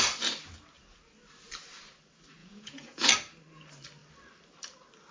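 A man eating very spicy noodles blows out hard twice through pursed lips against the heat, with a few light clicks of a fork and spoon on a plate between the breaths.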